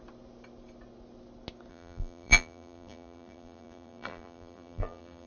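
A few separate clinks and knocks of kitchen utensils and dishes, the loudest about two and a half seconds in, over a faint steady hum.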